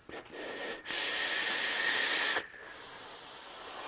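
A long draw on a brass tube-style e-cigarette: a steady airy hiss of air pulled through the atomizer, with a faint thin whistle in it. It lasts about a second and a half, then stops abruptly as he holds the vapour.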